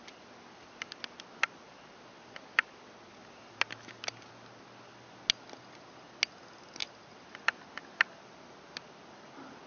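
Scattered sharp clicks at irregular intervals, over a steady faint hiss.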